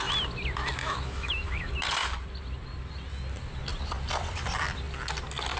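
Scattered clicks and knocks of plastic toys being handled, with one louder knock about two seconds in. Faint bird chirps can be heard in the first second.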